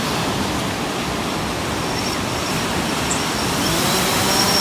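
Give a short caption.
Surf washing steadily on the beach.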